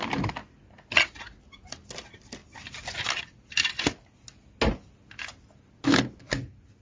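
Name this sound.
clicks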